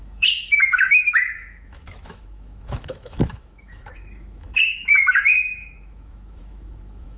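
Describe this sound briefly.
A bulbul singing.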